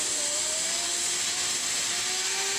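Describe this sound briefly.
Worx electric lawn dethatcher running, its motor giving a steady whine over a whirring hiss as it is pushed across the lawn, the pitch wavering slightly.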